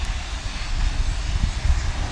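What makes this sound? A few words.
bang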